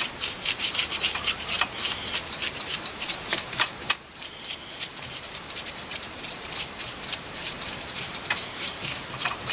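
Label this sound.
paintbrush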